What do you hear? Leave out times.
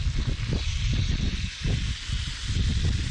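Seafood and onions sizzling in a frying pan on a portable gas stove, stirred with a spatula, a steady hiss. Wind buffets the microphone with a gusty low rumble.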